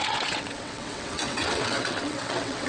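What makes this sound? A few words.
ice cubes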